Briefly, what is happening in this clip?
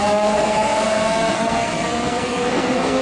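Class 315 electric multiple unit accelerating away: its traction motors whine in several tones that rise steadily in pitch over wheel-on-rail noise.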